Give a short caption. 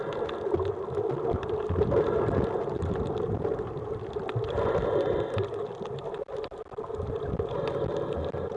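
Underwater sound from a camera moving through the water: a steady gurgling water noise.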